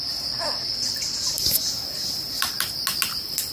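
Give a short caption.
Steady high-pitched chirring of an insect chorus, crickets, in the streamside forest.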